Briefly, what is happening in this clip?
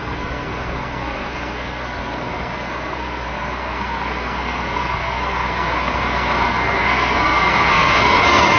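JR West limited-express electric train approaching and passing at speed.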